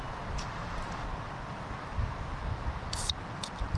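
Wind buffeting the microphone in uneven gusts over a steady rushing of river rapids, with a few short, crisp clicks about three seconds in.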